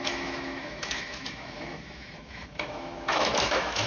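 Tape mechanism of an opened Panasonic VCR with a cassette loaded: a short, faint motor hum and scattered mechanical clicks, then a run of loud clattering near the end.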